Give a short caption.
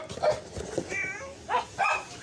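A cat meowing repeatedly, about half a dozen short calls.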